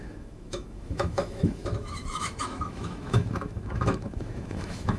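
Light, irregular metallic clicks and ticks of a long-shafted screwdriver seating in and turning a CPU cooler's mounting screw, the first few turns on one side of the Scythe FUMA 2's AM4 bracket.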